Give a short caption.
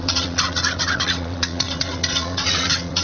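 Metal spatula scraping and clacking against a steel teppanyaki griddle in quick, irregular strokes as it works a pile of fried rice, over a steady low hum.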